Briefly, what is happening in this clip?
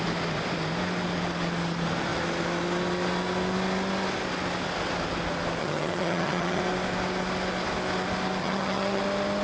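Onboard sound of a vehicle driving at speed: its engine runs at a mostly steady pitch under heavy wind noise.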